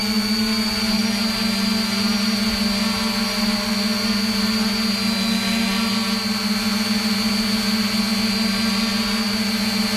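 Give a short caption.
3DR Iris+ quadcopter's four electric motors and propellers humming steadily, heard close up from the camera on the drone as it lifts off and hovers, with a thin high whine above the hum.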